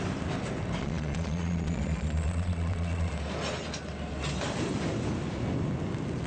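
A pair of EMD GP35 diesel locomotives working a train at low speed: the engines throttle up with a deep, steady rumble and a faint rising whine, and the engine note eases about four and a half seconds in. A few scattered clanks come from the train.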